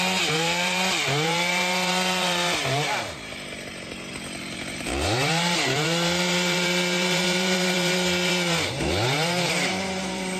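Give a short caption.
Stihl MS 881 chainsaw, a large two-stroke, cutting through a felled tree trunk.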